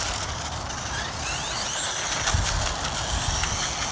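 Electric RC car's motor and gear train whining as the car speeds past on asphalt, over tyre noise. The whine climbs in pitch as the car accelerates and is loudest about two seconds in.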